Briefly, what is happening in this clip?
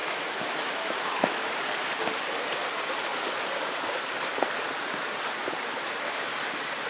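Mountain stream rushing beside a forest path, a steady wash of water noise, with a few sharp clicks scattered through it.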